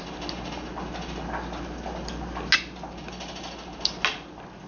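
Fork and knife clinking against a dinner plate a few times while cutting food, the sharpest clink a little under three seconds in, over a steady low hum.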